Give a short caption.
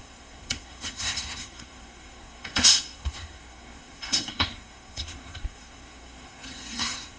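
Parts of a fanless PC case being handled on a wooden desk: the clear plastic packaging tray and finned metal heatsink side panels sliding and being set down. The result is a series of short scrapes and rubs with a few sharp clicks.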